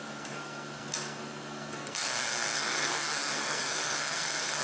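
Arc welding a sleeve pipe into a car's exhaust to replace a rotted exhaust flange. A brief blip of the arc comes about a second in, then a steady welding hiss starts about two seconds in and holds.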